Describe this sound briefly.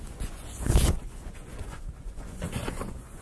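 Rustling and light knocking as an old cloth headliner on bow rods is worked up into a car's roof.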